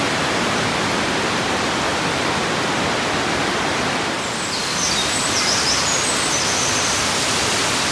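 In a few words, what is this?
ambient noise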